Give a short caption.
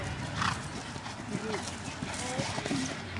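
Show-jumping horse cantering on turf, its hoofbeats sounding as it goes round the course.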